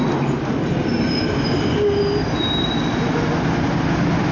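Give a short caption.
Engine of a Ford F550 Super Duty fire truck running at idle, a steady rumble mixed with street traffic noise.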